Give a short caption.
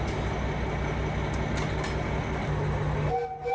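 Steady low drone of a KiHa 201 diesel railcar's engine idling at the platform, with a few faint clicks.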